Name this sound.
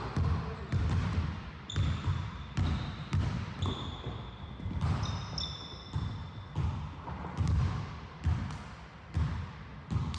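basketball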